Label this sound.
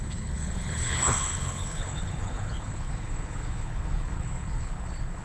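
RC airplane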